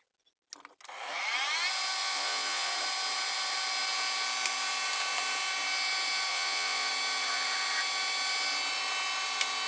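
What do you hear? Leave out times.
A few light clicks from the workpiece being clamped in the metal lathe's chuck.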